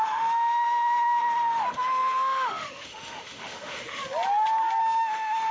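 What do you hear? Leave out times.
Voices shouting long, drawn-out calls at an American football game.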